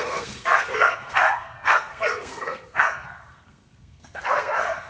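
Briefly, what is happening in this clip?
English bull terriers barking in two quick runs of repeated barks.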